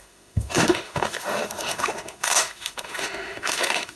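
Stiff plastic blister packaging being cut with scissors and pulled apart, crackling and crinkling, with a few sharp cracks, the loudest about a second in.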